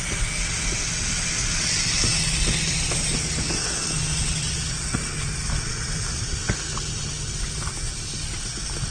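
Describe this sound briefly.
Axial Capra RC rock crawler driving over pine needles and gravel, its electric motor and gears giving a faint whine that rises and falls with the throttle. Scattered ticks and crunches sound over a steady low rumble.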